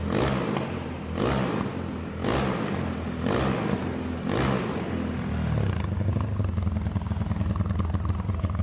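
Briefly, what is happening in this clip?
Honda CG Today motorcycle engine, bored out to 370 cc and breathing through an aftermarket exhaust, revved in about a dozen quick throttle blips.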